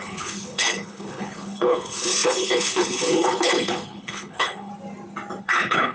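Cookware clatter: a spatula knocking and scraping on a tawa and a plate as a cooked adai is lifted off the pan, with a few sharp clinks and a short run of ringing strokes in the middle.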